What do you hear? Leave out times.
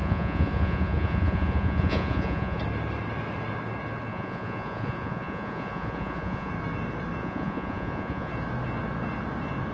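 Diesel engine of a GE ES44DC freight locomotive, a GEVO-12 V12, running with a deep steady rumble as the train approaches slowly.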